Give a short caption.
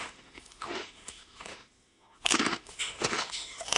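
Close-miked chewing and crunching of fried puri: a dense, irregular run of crisp crunches.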